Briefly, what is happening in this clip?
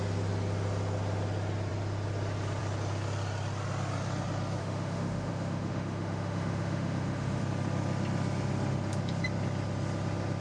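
Diesel engine of a 2016 Hyundai 80CR-9A excavator idling steadily, heard from inside the cab.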